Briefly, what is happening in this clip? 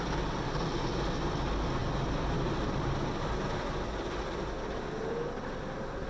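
Automatic car wash heard from inside the car: water spraying and streaming over the windshield and body while the wash machinery runs.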